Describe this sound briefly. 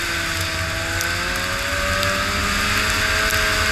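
Arctic Cat Firecat F6 snowmobile's two-stroke twin engine running under way, its pitch rising and falling with the throttle over a steady low rumble.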